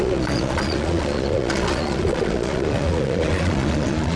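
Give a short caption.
Pigeons or doves cooing continuously, low wavering coos layered over one another, with a few light clicks and taps in between.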